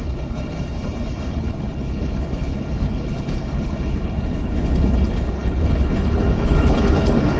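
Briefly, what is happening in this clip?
Bharat Benz bus running at speed, its engine and road noise a steady low rumble.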